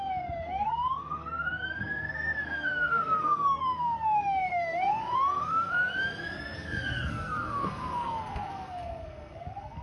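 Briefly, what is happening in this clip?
Fire truck siren in wail mode.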